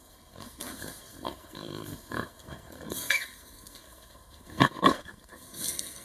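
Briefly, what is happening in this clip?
A herd of feral hogs in a corral trap making many short grunts as they mill about.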